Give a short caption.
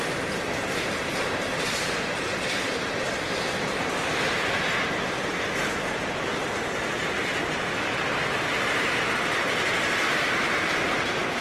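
Freight train of covered hopper cars rolling past close by: steel wheels clicking over the rail joints over a continuous rumble.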